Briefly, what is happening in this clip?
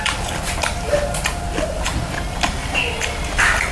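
A man chewing raw beef and fresh herbs with his mouth, giving irregular wet smacking and clicking sounds, over a low steady hum.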